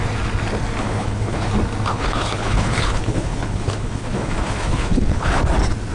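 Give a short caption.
Small handling noises of gloved hands setting down a cup of paint and picking up a plastic spreader.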